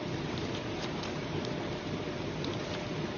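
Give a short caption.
DS-420AZ vertical form-fill-seal packing machine with linear scales running steadily in production: an even mechanical noise with a faint steady hum and a few light clicks.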